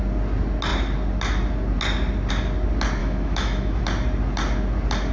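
A golf ball bouncing repeatedly on the face of a sand wedge: ten sharp ticks, about two a second, starting about half a second in and stopping shortly before the end.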